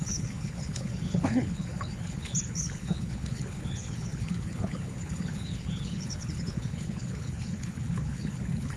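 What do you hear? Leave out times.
Steady low rumble of wind on the microphone.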